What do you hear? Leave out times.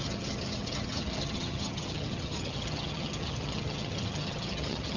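Machinery running steadily under load as a Dion forage wagon unloads chopped corn silage: tractor engine hum, with the wagon's chain-driven conveyor running and silage pouring into a bagger hopper.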